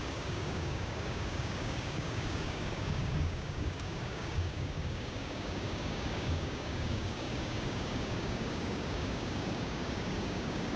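A large waterfall cascading down a rocky river gorge, making a steady, even rush. A few soft low thumps come about three and a half to four and a half seconds in.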